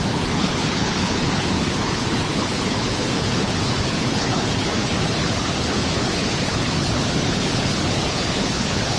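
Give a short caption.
Steady, loud rush of a mountain stream cascading over boulders in a series of small waterfalls.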